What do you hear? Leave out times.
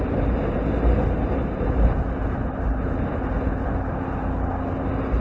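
Wind rushing over the microphone of a moving sport motorcycle, mixed with the steady drone of its engine at cruising speed.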